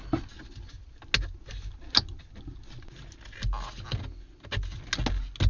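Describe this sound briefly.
Plastic dashboard trim of a Mercedes W203 clicking and knocking as the centre air-vent panel is worked into its opening by hand: scattered sharp clicks and dull thumps.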